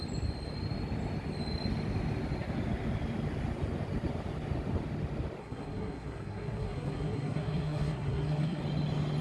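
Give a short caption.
Indian Railways LHB passenger coaches rolling slowly past on arrival, a continuous rumble of wheels on rail.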